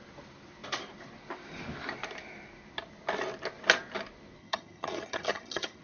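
Paper rustling on a cutting mat, then an ATG adhesive tape gun run over a paper cutout: a run of sharp, irregular clicks and short scrapes from about halfway in as it lays down tape.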